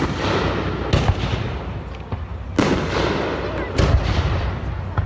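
Aerial firework shells bursting overhead: four sharp bangs at uneven gaps of one to one and a half seconds, each trailing off over a second or so.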